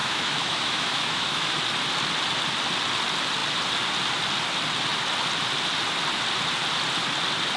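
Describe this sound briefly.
Steady rush of a shallow stream sliding down bare rock slabs as a small cascade, an even hiss of running water.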